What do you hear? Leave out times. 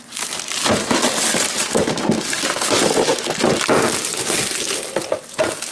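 Clear plastic shrink-wrap being torn and peeled off a cardboard box, crinkling and crackling irregularly throughout.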